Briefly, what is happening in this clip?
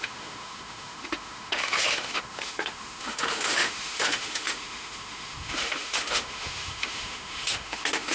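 Small stainless-steel camp stove being handled and set down over a wood fire: scattered light metal clinks and rattles, with knocks of wood sticks being moved about.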